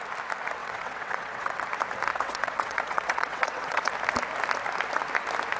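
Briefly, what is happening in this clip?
Large crowd applauding, a dense, steady clatter of many hands clapping.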